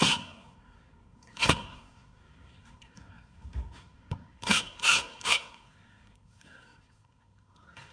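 Cordless drill-driver with a long bit tightening screws into a plaster cornice in short trigger bursts: three quick ones at the start, one about one and a half seconds in, and three more around four and a half to five and a half seconds in.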